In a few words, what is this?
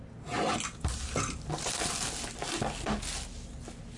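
plastic wrapper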